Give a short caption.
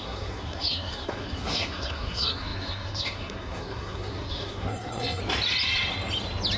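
Small birds chirping in short, scattered calls.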